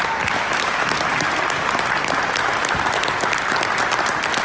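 Audience applauding, many people clapping steadily in a large hall to welcome a speaker to the podium.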